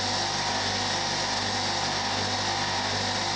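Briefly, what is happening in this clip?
Hot steel hissing in a series of short sizzles as it is dipped into a water barrel.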